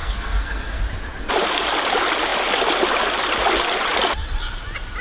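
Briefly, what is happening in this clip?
Birds chirping over a low rumble.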